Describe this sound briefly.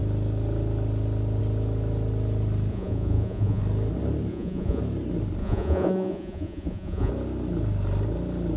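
BMW E46 M3's 3.2-litre S54 straight-six idling through a Solid Design titanium exhaust muffler, heard at the tailpipes.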